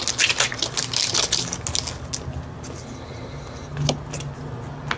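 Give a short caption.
Hockey card pack wrappers being torn open and crinkled, with cards handled and flicked through: four bursts of crinkling and tearing with a few sharp clicks, separated by quieter stretches.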